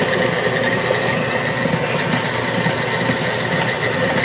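Electric stand mixer running steadily, creaming butter and sugar: an even motor hum with a steady high whine.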